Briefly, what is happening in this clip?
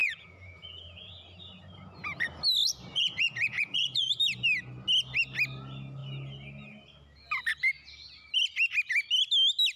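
Oriental magpie-robin (kacer) singing.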